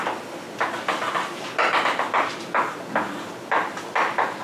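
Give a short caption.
Chalk writing on a blackboard.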